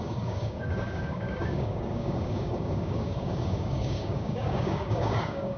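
Interior running noise of a Jubilee line 1996-stock Underground train on an open-air section: a steady low rumble of wheels on rail, with a brief louder burst of noise about five seconds in.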